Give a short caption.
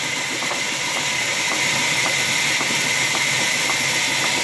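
Sawmill log band saw running and cutting through a log.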